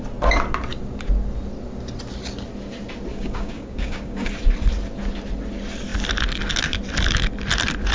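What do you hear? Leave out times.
A white plastic round ice-ball mold being handled: a run of light plastic clicks and knocks, with stretches of scraping as oil is dropped into its half-sphere cavities and brushed around with a silicone brush.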